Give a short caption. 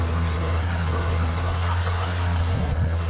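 Komatsu D51PX bulldozer's diesel engine running hard under load.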